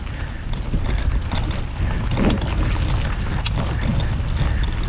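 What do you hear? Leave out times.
Mountain bike ridden over a trail, heard from the handlebar: a steady heavy rumble of wind on the microphone, with many scattered knocks and rattles as the bike goes over bumps.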